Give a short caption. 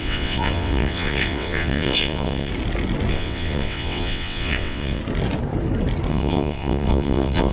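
Riding a bicycle.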